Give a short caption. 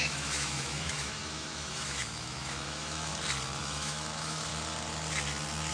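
Two-stroke gas saw running and cutting limbs and brush.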